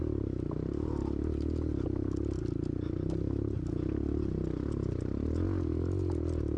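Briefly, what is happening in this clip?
Pit bike engine running steadily under throttle while riding rough off-road trail, with rattling and scraping from the bike over the ground.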